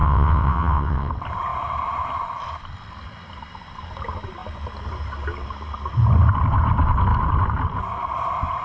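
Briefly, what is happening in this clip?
A scuba diver breathing underwater through a regulator.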